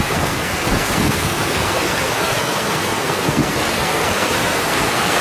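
Steady rush of water and spray along the hull of a J80 sailboat sailing fast in rough water, with strong wind buffeting the microphone and a few low thumps.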